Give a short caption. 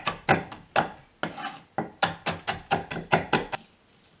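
Black peppercorns being cracked and crushed under a chef's knife on a wooden cutting board.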